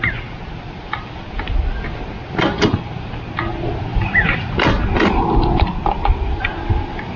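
A few sharp clicks, four of them louder, from the dirt bike's handlebar starter switch and ignition key being worked while the engine is not running.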